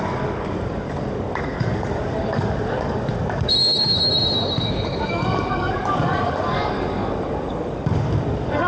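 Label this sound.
volleyball match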